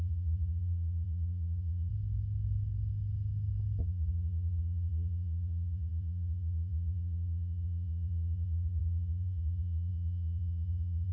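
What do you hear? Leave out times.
Steady low hum of a pond filtration pump, heard underwater, with a few faint ticks.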